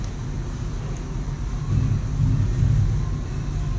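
A steady low machine hum and rumble, with a faint click shortly after the start.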